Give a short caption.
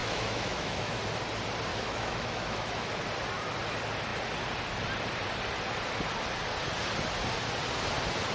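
Ocean surf breaking along the beach: a steady, even wash of noise.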